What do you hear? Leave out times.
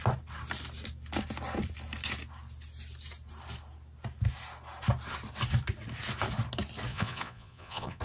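Paper and cardboard of a K-pop album being handled: the album sliding out of its cardboard sleeve, photobook pages turning and photocards being shuffled, heard as irregular rustling and scraping with small taps and knocks.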